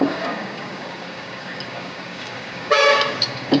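A vehicle horn sounds once, briefly, about three seconds in: a steady, bright tone lasting about half a second, loud over an otherwise quiet background with a few faint ticks.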